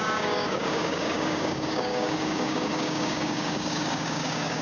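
Diesel prime movers driving past one after another in convoy, their engines running with a steady drone. A short pitched tone sounds at the very start.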